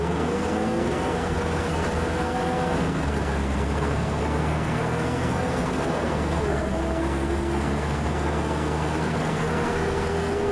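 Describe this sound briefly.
Scania DSC9 9-litre six-cylinder turbo diesel, rear-mounted, running under load as the bus drives, heard from inside the rear of the saloon.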